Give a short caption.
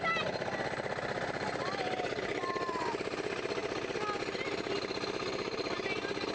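A small engine running steadily with a fast, even chugging, with people calling out over it.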